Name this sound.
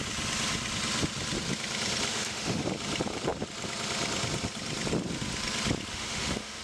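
car engine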